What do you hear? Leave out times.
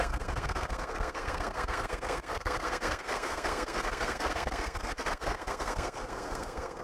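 Skateboard wheels rolling with a steady rumble over rough asphalt, broken by a few sharp clacks of the board.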